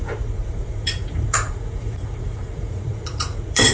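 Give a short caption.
Seasonings shaken and sprinkled into a glass mixing bowl of minced meat, with light clinks and taps of spice containers against the glass and the wooden board.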